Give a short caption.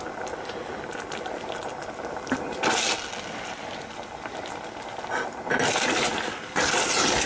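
Thick cornstarch-bound sweet and sour sauce bubbling at the boil in a stainless steel saucepan, with a spatula stirring and scraping around the pan in irregular bursts and a few sharp clicks against the metal.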